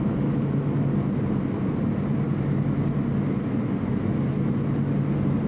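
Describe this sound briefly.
Airbus A320 jet engines running steadily, heard from inside the cabin during the climb after takeoff.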